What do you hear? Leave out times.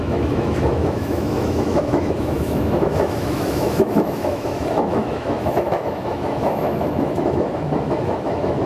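Meitetsu 6800 series electric train running along the line: steady wheel-on-rail running noise with the clickety-clack of wheels over rail joints, heard from inside the train.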